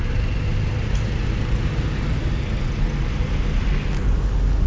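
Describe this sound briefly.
Steady low rumble of car engines and traffic in a parking lot.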